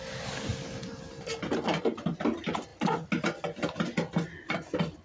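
Hens pecking feed from a metal trough: rapid, irregular sharp taps that start a little under one and a half seconds in, after a faint outdoor wind hiss.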